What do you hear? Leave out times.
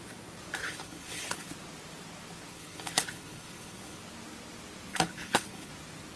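Sparse small clicks, taps and light rustling from hands working a miniature model tree into a plastic tub of foam flock.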